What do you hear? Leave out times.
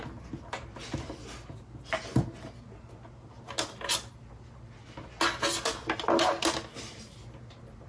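Scattered taps, clicks and knocks of hands handling charging cables and a plastic cable clip on a desktop.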